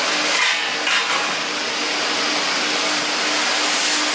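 Steady rushing air of an electric forge blower with a constant hum. Two short metal clinks come about half a second and a second in, as steel tongs handle the hot axe head.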